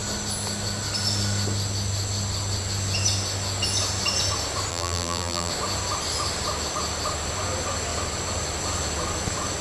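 Insects droning steadily at a high pitch. A few short chirps come in the middle, and a rapid run of evenly spaced short notes, about four a second, follows in the second half, over a low steady hum.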